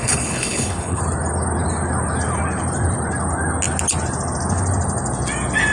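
Outdoor ambience with faint bird calls over steady background noise, a single sharp click about four seconds in, and a short whistled call near the end.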